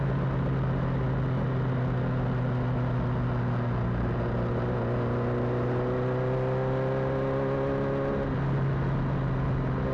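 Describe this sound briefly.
Sport motorcycle engine running under way at steady cruising revs, with wind and road noise. The engine note climbs and drops back a couple of times.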